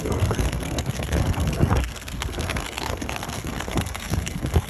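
Rain falling on a moving car, many small drop hits over rushing wind and road rumble at the open window.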